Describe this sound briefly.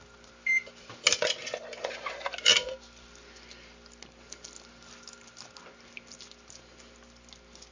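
A spoon scraping and knocking against a tin can as crushed pineapple is spooned out onto a pizza.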